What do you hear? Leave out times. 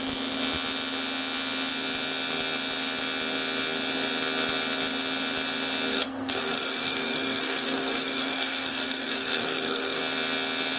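AC TIG welding arc buzzing steadily while silicon bronze filler rod is fed onto a cast iron casting, braze-welding the crack.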